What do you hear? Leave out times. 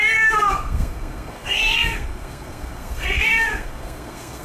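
Male cat's mating calls.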